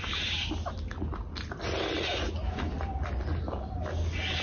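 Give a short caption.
Close-miked eating sounds of a handful of curry and rice.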